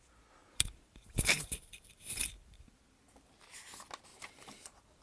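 Pages of a paperback textbook being flipped and turned by hand: a sharp tap a little under a second in, then loud papery flutters and rustles, with softer rustling near the end.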